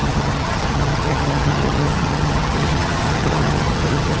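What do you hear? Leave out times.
Breaths blown into a pine-needle tinder bundle around a glowing char-cloth ember to coax it into flame, heard as irregular soft puffs over a steady low hum.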